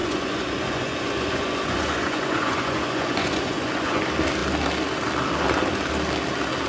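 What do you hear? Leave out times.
Miyako electric hand mixer running steadily at high speed, its beaters whisking eggs and sugar in a plastic bowl.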